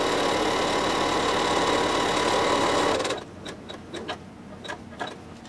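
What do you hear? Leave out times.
Domestic electric sewing machine sewing a close zigzag stitch in two runs.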